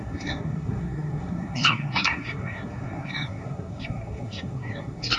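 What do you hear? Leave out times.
Young francolin (teetar) chicks giving short, high-pitched chirps that come irregularly throughout, as they spar. A steady low hum runs underneath.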